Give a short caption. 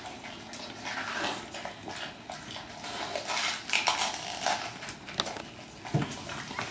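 A boxer dog biting at and pushing a whole head of cabbage across a hard tiled floor: irregular crunches, scrapes and knocks of teeth on leaves and cabbage on floor.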